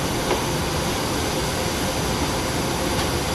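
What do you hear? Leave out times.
Steady background noise, an even hiss and low rumble with no rhythm or pitch, of the kind left by air conditioning or ventilation.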